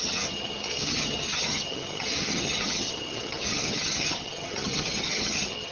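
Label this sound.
razor blade scraping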